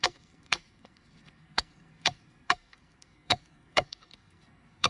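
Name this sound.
hatchet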